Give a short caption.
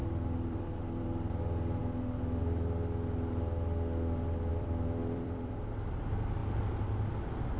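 Cabin noise of a single-engine piston light aircraft: a steady engine and propeller drone over a strong low hum.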